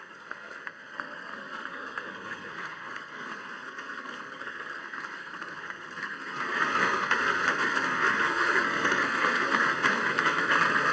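Applause from a crowd of seated members, faint at first, building gradually and then swelling sharply about six seconds in.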